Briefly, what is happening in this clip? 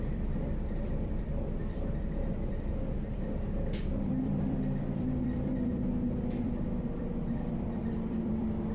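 Interior of a moving MAZ-103T trolleybus: a steady low rumble of tyres on the road.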